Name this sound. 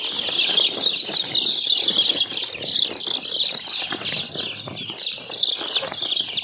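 chicks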